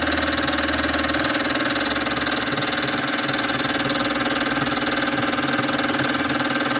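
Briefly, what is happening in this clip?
Benchtop micro milling machine running, its dovetail cutter milling a metal block as the table is fed by handwheel.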